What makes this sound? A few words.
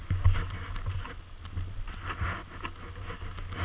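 footsteps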